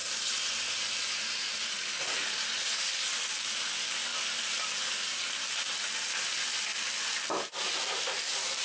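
Bone-in chicken pieces sizzling as they go into hot oil and browned garlic in a stainless steel pan, moved about with a wooden spatula. The steady sizzle cuts out for a moment just before seven and a half seconds in, then carries on.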